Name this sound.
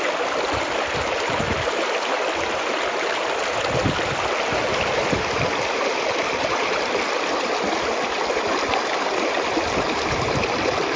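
stream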